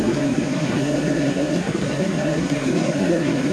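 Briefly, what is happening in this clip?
Steady cabin hum of a Boeing 737-700 taxiing, its CFM56-7B engines at idle power, with a few fixed low tones over an even rush of air.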